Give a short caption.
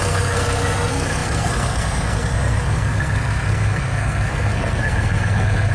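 The 1983 Mercedes-Benz 300CD's 3.0-litre turbodiesel inline-five runs as the coupe pulls away at low speed.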